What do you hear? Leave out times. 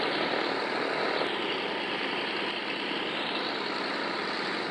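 Douglas DC-3's twin radial piston engines running steadily at low power with the propellers turning.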